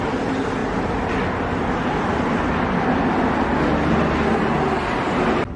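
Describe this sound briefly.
Yui Rail monorail train standing at the station platform with its equipment running: a loud, steady hum and rush that grows slightly louder.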